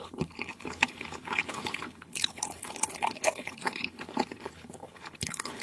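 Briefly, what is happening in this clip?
Close-miked eating of linguine in a spicy cream tteokbokki sauce: wet slurping of saucy noodles and chewing, with frequent mouth clicks and several louder slurps.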